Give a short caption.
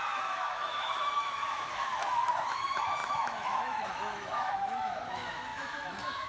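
Players and onlookers shouting during a futsal game, with thuds of the ball being kicked and bouncing on the court floor.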